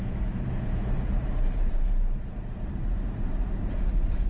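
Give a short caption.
Inside a car cruising at expressway speed.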